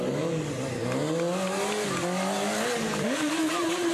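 A Honda CBR600F4i sport bike's inline-four engine revving hard during a stunt wheelie, its pitch climbing and dipping in waves. About three seconds in it jumps to a higher pitch and holds there steadily.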